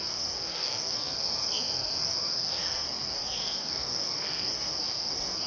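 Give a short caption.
A continuous high-pitched insect trill with a fast, even pulse, with short bird chirps scattered through it, several of them falling in pitch.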